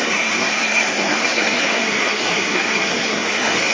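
Jet airliner's engines running at idle as it taxis in toward the gate: a steady hiss with a faint high whine.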